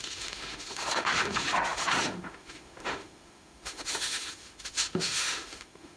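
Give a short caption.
Large sheets of paper being lifted and flipped over by hand, rustling and crinkling in several bursts.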